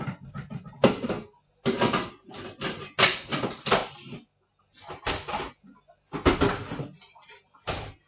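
Dishes, a bowl and utensils handled and knocked together at a kitchen sink, in irregular bursts of clattering with short pauses between them.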